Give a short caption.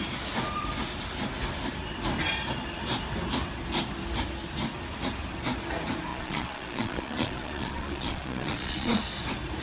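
Heritage train carriages rumbling around a curve, their wheels squealing against the rails in several long spells of high, steady squeal.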